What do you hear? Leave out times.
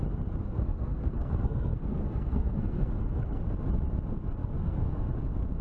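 Wind buffeting the microphone over a Suzuki DR650's single-cylinder engine running at a steady cruising speed.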